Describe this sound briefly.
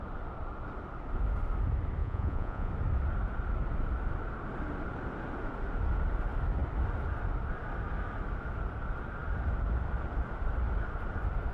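Steady wind rushing and buffeting on the microphone of a scooter rolling fast downhill on asphalt, mixed with the rolling noise of its tyres.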